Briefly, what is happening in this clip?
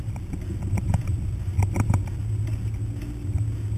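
Hummer driving slowly over a rough desert dirt track: a steady low engine and road rumble.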